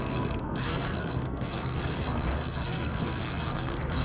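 Fishing reel ticking rapidly and steadily while a hooked fish pulls on the bent rod.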